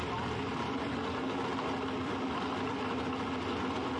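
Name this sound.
drag car engine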